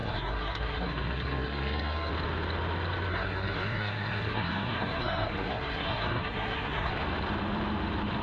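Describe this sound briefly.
A 360 sprint car's V8 engine running at low speed as the car rolls around a dirt oval, heard from the cockpit.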